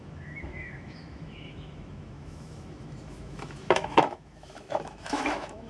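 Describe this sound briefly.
Hard cast-resin orgonite pieces knocking and clicking as they are picked up, handled and set down in a cardboard box.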